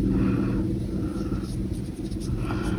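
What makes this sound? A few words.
paintbrush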